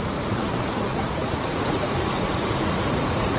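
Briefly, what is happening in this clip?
Insects trilling continuously at one high pitch, with a low, even background rumble underneath.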